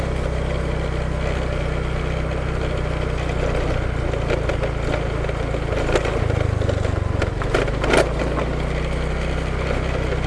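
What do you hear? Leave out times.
High-mileage rented motor scooter being ridden, its small engine running steadily over a continuous rush of wind and road noise.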